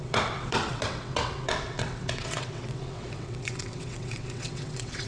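A cooled hard-boiled egg being tapped to crack its shell: about six sharp knocks, roughly three a second, then faint crackling as the shell is peeled away by hand.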